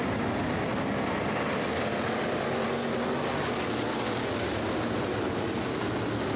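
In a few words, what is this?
race cars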